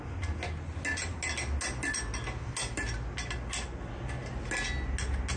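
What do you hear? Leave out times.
Metal hand tool clicking and clinking on the bolts of a cylinder puller plate as they are turned a little at a time to jack a Suzuki GT750 cylinder block up its studs. The clicks are sharp and irregular, some with a short ring, over a low hum.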